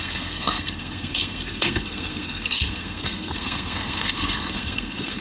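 A wire balloon whisk stirring milk and oil into crumbly flour for doughnut dough in a mixing bowl, with scraping and a few sharp clicks of the whisk striking the bowl, the loudest about one and a half seconds in and another about a second later.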